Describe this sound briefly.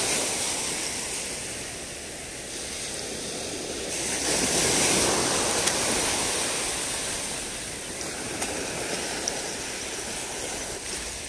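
Sea surf breaking on a sandy beach.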